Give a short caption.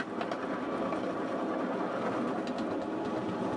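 5-inch gauge miniature locomotive running along its track, heard from on board.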